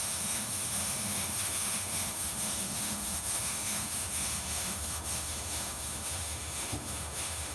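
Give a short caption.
Wind-up toy chicken's clockwork mechanism whirring steadily as it walks and lays bubble-gum eggs.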